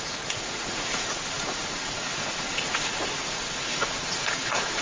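A steady, high-pitched chorus of night insects chirring on a summer night, finely pulsing without a break. A single sharp click comes near the end.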